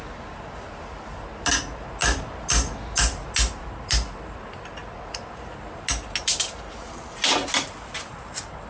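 Hammer tapping a steel punch against the pivot pin of a jeweler's hand vise, driving the pin out. There are six sharp metallic strikes about half a second apart, then a few lighter clicks and two more strikes near the end.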